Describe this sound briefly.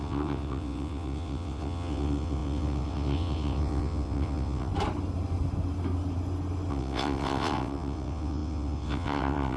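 JCB 210 tracked excavator's diesel engine running steadily under load while it digs soil, with occasional sharp knocks from the bucket and arm as they dig.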